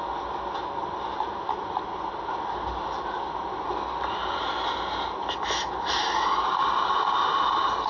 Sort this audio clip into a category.
Sound effects > Human sounds and actions